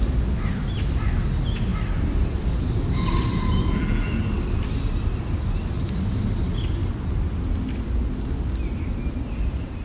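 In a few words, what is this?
birds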